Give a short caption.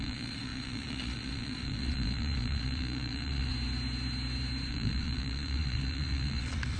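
Landini Mythos tractor's diesel engine running steadily while pulling a cultivator through a field.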